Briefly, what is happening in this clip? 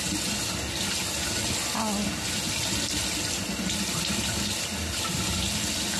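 Bathroom sink tap running steadily while water is splashed onto the face and hands are rinsed under the stream.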